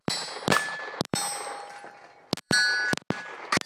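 A quick string of about ten gunshots at irregular spacing, several followed by the clear ringing of hit steel targets. The recording briefly cuts out right after some of the loudest shots.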